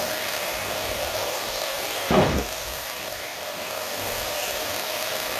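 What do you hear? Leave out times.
Canister vacuum cleaner running steadily with a faint constant hum, while a booted foot stomps on the wooden floor several times.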